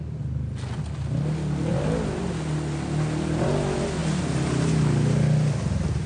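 Side-by-side UTV's engine revving up and down as it ploughs through a deep muddy water hole, with water and mud splashing. It is loudest about four and a half to five and a half seconds in as it passes close.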